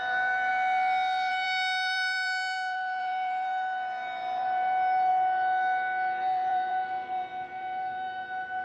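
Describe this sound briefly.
Federal Signal 2001-SRNB rotating electromechanical siren sounding its steady alert signal for a monthly test: one unbroken tone that does not rise or fall in pitch.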